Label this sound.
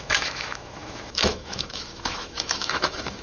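wire brush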